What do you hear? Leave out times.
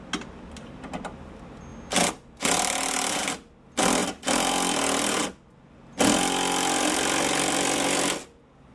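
A cordless impact wrench hammers in four bursts.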